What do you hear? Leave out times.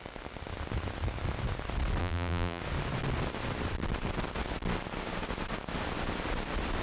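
Nano 1S FPV quadcopter's motors and propellers, heard through its own onboard microphone.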